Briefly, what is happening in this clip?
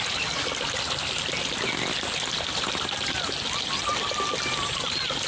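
Birds calling outdoors: many short, scattered chirps and calls over a steady background hiss.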